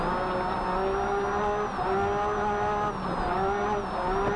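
UTV engine running hard while driving over desert dirt, heard from inside the cab; its pitch drops and climbs back about three times, with a thin high whine rising and falling along with it over steady road and chassis noise.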